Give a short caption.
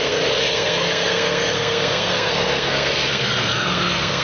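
Car engine held at high revs during a burnout, with the spinning tyres screeching on the asphalt as they smoke.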